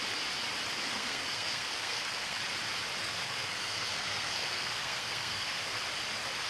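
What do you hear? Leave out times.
Steady water ambience: an even rushing hiss of running water with no separate splashes or drops, unchanging throughout.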